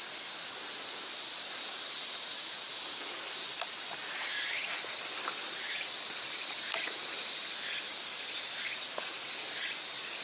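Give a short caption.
Steady high-pitched chorus of insects in summer vegetation.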